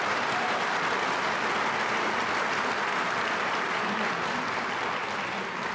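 Audience in a hall applauding: a steady round of clapping that begins at full strength and slowly dies away toward the end.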